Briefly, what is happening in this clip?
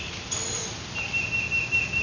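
Wild songbirds calling in woodland.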